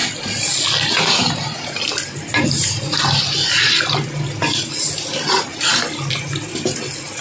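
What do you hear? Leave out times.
Chicken pieces in wet masala being stirred in a steel pot with a wooden spatula.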